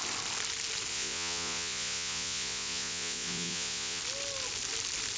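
Splash-park water jets spraying and spattering onto wet concrete: a steady hiss like heavy rain. Faint children's voices come and go in the background.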